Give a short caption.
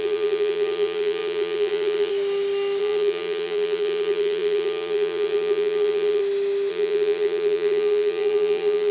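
Small CNC router spindle running with a steady whine while its tapered engraving bit cuts a relief pattern into wood.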